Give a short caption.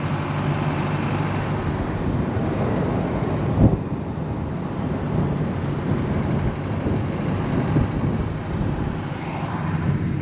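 Steady road and tyre noise inside a moving vehicle's cabin.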